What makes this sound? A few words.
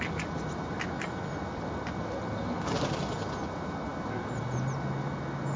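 bird wings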